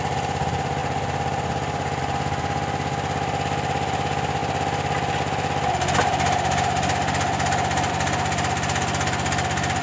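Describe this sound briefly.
The log splitter's 13 hp petrol engine running steadily, driving its hydraulic pump, with a steady whine over the engine note.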